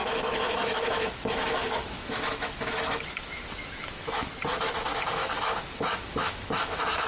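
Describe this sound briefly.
Sharpie permanent marker scratching across paper in a run of short, irregular strokes as it fills in solid black shadow.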